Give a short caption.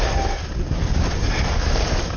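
Wind buffeting the action camera's microphone as the skier picks up speed, a low rumble, with the hiss of skis sliding and carving on groomed snow that eases briefly between turns.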